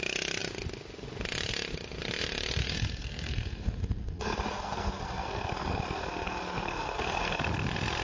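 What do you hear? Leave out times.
A GIO GT2502s 250cc dune buggy's engine running and revving as it drives over grass and pavement, with heavy wind rumble and knocks on the microphone.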